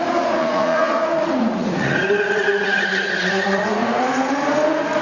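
Highly modified Opel stunt car with a 1300 cc motorcycle engine, revving as it drives, its pitch rising and falling. The pitch drops sharply about two seconds in and then climbs again, with a brief tyre squeal as the car turns.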